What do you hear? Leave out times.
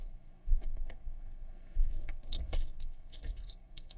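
Loose plastic Lego pieces clicking and clattering as hands snap clips together and sort and slide a pile of 1x2 plates across the table.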